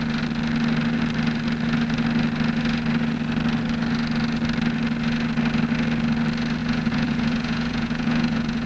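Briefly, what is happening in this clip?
Steady low mechanical hum with an even hiss over it, unchanging throughout.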